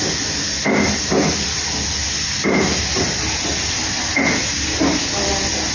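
Footsteps walking slowly, six steps falling in three uneven pairs, over a steady high hiss.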